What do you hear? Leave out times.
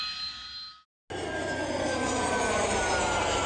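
Jet aircraft engines in two clips.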